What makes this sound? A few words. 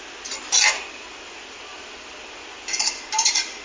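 spoon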